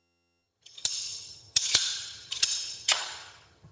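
Paragon automatic switchblade knife snapping, five sharp metallic clicks each with a brief ringing tail.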